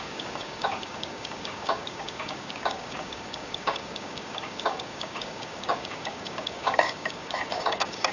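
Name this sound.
clock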